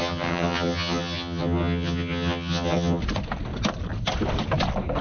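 Wind buffeting the microphone over a low, steady boat rumble, with many sharp knocks and slaps against the boat as a marine catfish is gaffed aboard and dropped into the hold.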